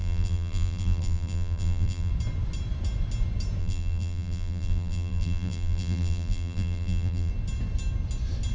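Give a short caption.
Freight train cars (covered hoppers, coil cars and tank cars) rolling past with a steady low rumble. Above it runs a fast, even ringing, from the grade-crossing bell.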